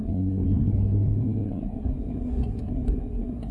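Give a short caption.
Corvette Grand Sport's V8 engine heard from inside the cabin on track.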